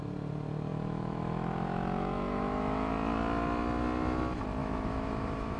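Kawasaki Ninja 300's parallel-twin engine through a Yoshimura exhaust, accelerating with a steadily rising note. About four and a half seconds in the note breaks briefly and drops in pitch as the bike upshifts, then carries on. It has a rich exhaust tone.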